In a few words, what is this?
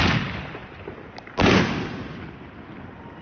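fireworks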